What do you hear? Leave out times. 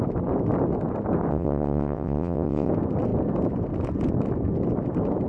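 Riding a bicycle along an asphalt path: steady wind rushing on the microphone and tyre noise, with frequent small clicks and rattles.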